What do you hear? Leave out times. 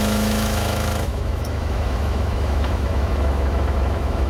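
A car engine accelerating.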